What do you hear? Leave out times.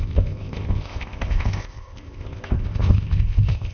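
Norco Range carbon enduro mountain bike descending fast over loose dirt and rock: a constant rattle and clatter of knocks and clicks from tyres, frame and drivetrain over a heavy low rumble.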